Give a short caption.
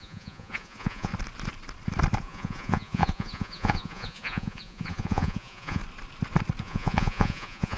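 Bicycle rattling and knocking as it is ridden over a bumpy dirt-and-gravel forest trail. The knocks are irregular, start faint and grow louder and busier as the ride picks up speed.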